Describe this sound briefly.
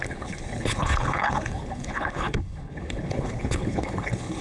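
Scuba diver breathing through a regulator underwater.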